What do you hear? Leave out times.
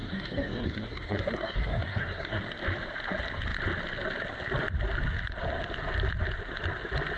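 Muffled underwater sound picked up by a submerged GoPro Hero 9 action camera: water gurgling and sloshing around the housing, with a steady drone underneath.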